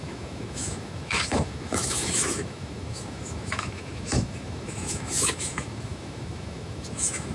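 Thick, non-glossy tarot cards being flipped through one at a time: soft sliding swishes as each card is drawn off the deck, and light taps as it is laid down, several in a row.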